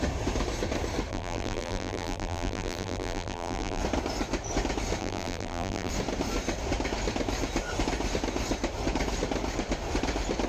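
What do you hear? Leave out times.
Subarna Express passenger train passing at high speed behind its diesel locomotive.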